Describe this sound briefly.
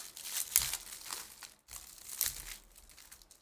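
Foil trading-card pack wrappers being torn open and crumpled.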